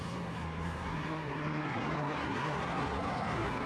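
A steady low mechanical hum with a held droning tone, growing louder in the second half.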